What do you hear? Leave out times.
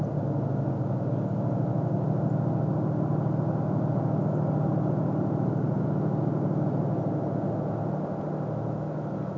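Diesel engines of a DF200 'Red Bear' diesel-electric freight locomotive running with a steady low drone.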